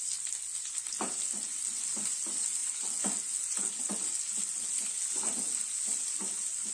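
Chopped onions sizzling in hot mustard oil in a non-stick kadai, with a steady high hiss. From about a second in, a spatula stirs them, scraping against the pan in quick, irregular strokes.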